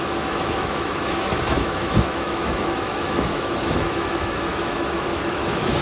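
Steady fan hum in a room, with a few faint steady tones in it, and a faint short knock about one and a half seconds in.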